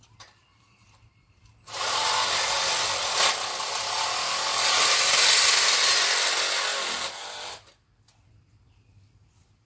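Handheld cordless power tool running for about six seconds on a metal tent-frame tube, starting about one and a half seconds in and cutting off shortly before the end.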